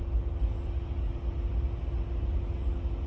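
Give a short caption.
Distant jet airliner on the runway.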